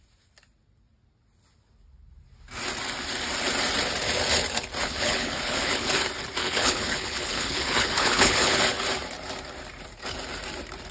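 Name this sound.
tissue paper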